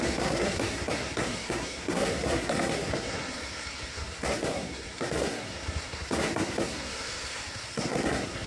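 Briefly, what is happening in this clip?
Aerial fireworks going off in quick succession: a nearly unbroken run of bangs and crackles as shells launch and burst low overhead.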